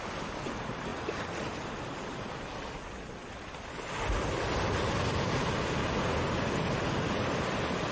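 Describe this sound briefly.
Gentle surf on a sandy beach: small waves breaking and washing up the shore, the wash swelling and easing.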